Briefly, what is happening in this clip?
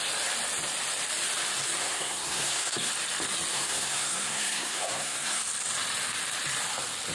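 Raw chicken pieces sizzling in hot oil and onion masala in a nonstick pan while being stirred with a wooden spatula, with soft scrapes and knocks of the spatula against the pan.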